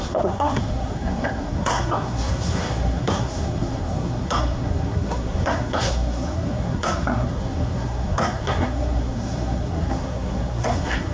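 Small metal assembly wrench clicking on a steel screw-in anchor as it is turned step by step into a particleboard bed leg: sharp metallic clicks about once a second, some in quick pairs, each time the wrench is turned and reset.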